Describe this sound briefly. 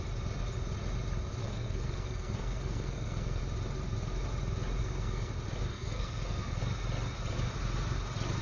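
Opel Manta B GSI's 2.0-litre four-cylinder engine idling steadily.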